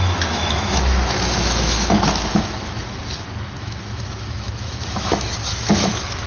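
Crinkling of bubble wrap and rustling of a cardboard box as it is opened and handled, with a few light knocks.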